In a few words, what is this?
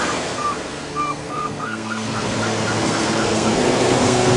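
ocean waves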